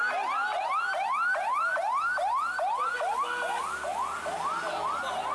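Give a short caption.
Fire engine siren in a fast, repeating yelp.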